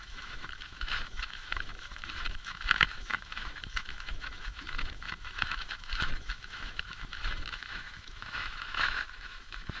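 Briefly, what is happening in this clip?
Mountain bike rolling over bumpy grass, heard from a camera mounted on its handlebars: a constant rattling and clattering with many irregular sharp clicks, over a low wind rumble.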